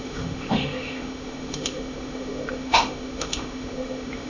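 Computer mouse button clicked a few times at irregular intervals, several as quick press-and-release double clicks, over a faint steady hum.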